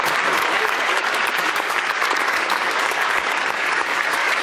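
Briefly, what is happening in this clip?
Audience applauding: many hands clapping, breaking out suddenly and holding steady.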